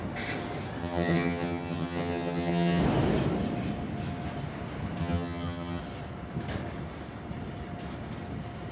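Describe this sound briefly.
A freight train of hopper wagons rolling past: a steady rumble of wheels on rail.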